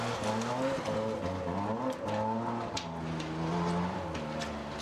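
A small truck's engine running, its pitch rising and falling slightly, with a few faint clicks over it.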